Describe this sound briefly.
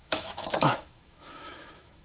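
Pliers and a screwdriver scraping and clinking against the steel drum brake shoes and hardware while a brake spring is stretched and hooked into place.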